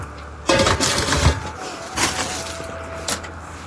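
Plastic bags of minced beef handled in a plastic tray: crinkling and rustling with a few sharp knocks and light clinks, the loudest a little under a second in.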